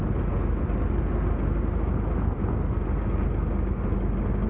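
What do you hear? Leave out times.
Cessna 172 Skyhawk II rolling out on the runway after touchdown: a steady rumble of the four-cylinder engine at low power, with tyre and wind noise.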